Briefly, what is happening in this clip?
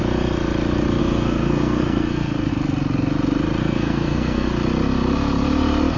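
Dirt bike engine running under way on a trail, its pitch rising and falling with the throttle.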